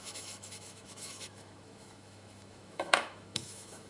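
A pen scratching across a playing card in short strokes as a name is written on it, over the first second and a half. About three seconds in come a sharp knock and a smaller click.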